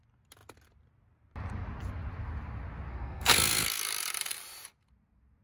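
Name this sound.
power tool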